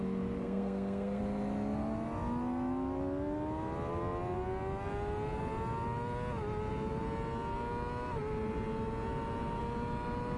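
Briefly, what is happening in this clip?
A 2009 Kawasaki ZX-6R's inline-four engine heard onboard at track speed over steady wind rush.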